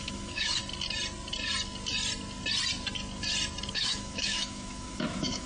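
A knife making about ten short cutting and scraping strokes through the fat on the underside of a beef tenderloin on a cutting board, as the fat is trimmed off. A single knock against the board comes near the end.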